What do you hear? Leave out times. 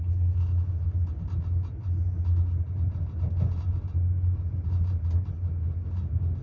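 A moving passenger train heard from inside the carriage: a steady low hum and rumble of running on the rails.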